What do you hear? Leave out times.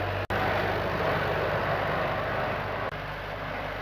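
Vintage David Brown tractor engine running while the tractor works soil with its front loader bucket; the engine note shifts as it works, with a higher whine that comes and goes.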